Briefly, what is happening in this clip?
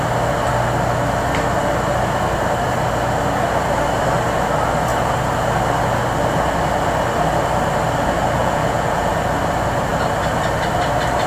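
Steady low drone of running heavy machinery at a fuel jetty, an even hum with no change in pace.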